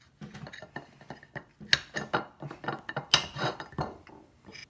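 Metal spoon knocking and scraping on a ceramic plate: a quick, uneven run of clinks and knocks.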